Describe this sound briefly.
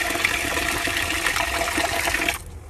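Water pouring from a tap into a plastic bucket of water as cut fish pieces are swished and washed by hand.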